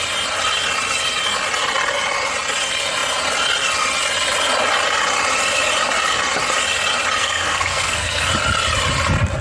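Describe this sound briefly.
Xinlehong Q901 RC car driven hard, its electric motor and drivetrain whirring and its tyres scrabbling over the ground as it spins.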